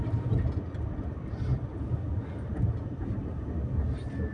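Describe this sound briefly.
Tram running along its rails, heard from inside the car: a steady low rumble with irregular knocks from the wheels on the track.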